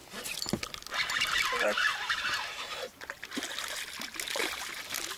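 Hooked fish thrashing at the water's surface beside the boat: irregular splashing with scattered knocks.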